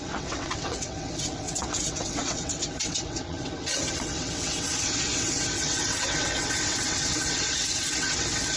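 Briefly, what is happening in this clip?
Cheddar bratwursts frying in a pan on a camp stove.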